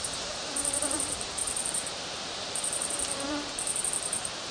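A stridulating meadow insect of the grasshopper and cricket kind, chirping in high-pitched buzzy bursts of about half a second, roughly one a second.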